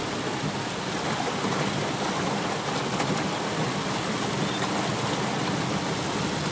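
Heavy rain beating on a car's roof and windshield, heard from inside the cabin, as a steady rushing with a low rumble underneath and occasional sharp drop ticks.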